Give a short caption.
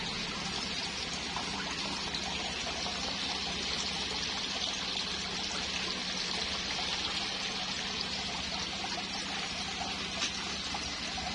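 Pond waterfall pouring several streams into a koi pond, a continuous even splashing, with a steady low hum underneath.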